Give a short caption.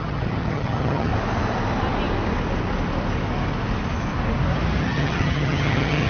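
Steady road traffic at a city junction.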